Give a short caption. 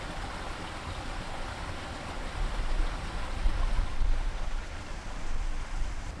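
Wind buffeting the microphone.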